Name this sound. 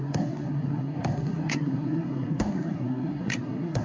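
pellet grill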